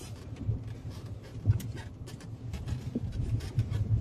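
Cabin sound of a 2020 Kia Telluride SX V6 AWD crawling over a rutted dirt trail: a steady low rumble from the drivetrain and tyres, with scattered short knocks and rattles as it jolts over the bumps.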